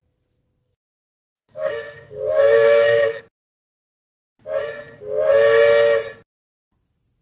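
Samson's steam-engine whistle from Thomas & Friends, sounded twice. Each time it gives a short toot followed by a longer, loud whistle blast of several notes at once.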